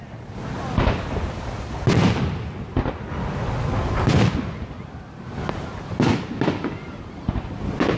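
Aerial firework shells bursting, a string of about eight sharp bangs at uneven intervals of roughly a second, some followed by a short echo.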